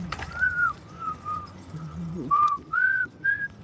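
A person whistling a short tune: about six brief clear notes that rise and fall in pitch, one dipping lower just past the middle.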